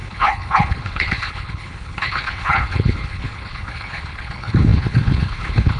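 Small tractor's engine running unevenly, with irregular low thumps that grow louder about four and a half seconds in.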